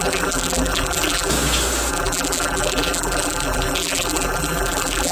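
Overhead shower running steadily, water falling and splashing onto a person in a small tiled shower stall.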